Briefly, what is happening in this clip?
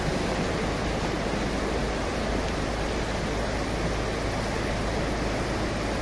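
Floodwater rushing across a mountain road, a steady rush of water.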